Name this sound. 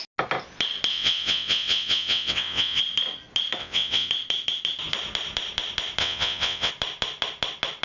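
hammer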